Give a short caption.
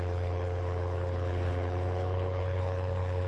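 Paramotor engine and propeller running steadily in flight.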